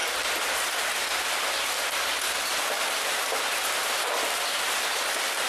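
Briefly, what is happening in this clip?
Steady rain against a window pane: an even hiss with many scattered sharp ticks of individual drops striking the glass.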